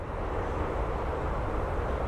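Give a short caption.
Wind buffeting the microphone, a steady loud rush with heavy low rumble.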